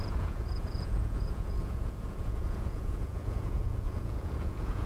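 Steady low rumble of a pickup truck driving slowly on a paved road while towing nothing but a brine sprayer in its bed, heard from the truck bed with road and wind noise on the microphone.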